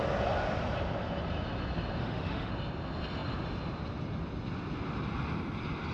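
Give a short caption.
Jet airliner flying low overhead.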